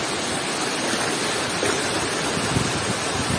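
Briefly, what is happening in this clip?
Floodwater of the swollen Wardha river rushing across a road.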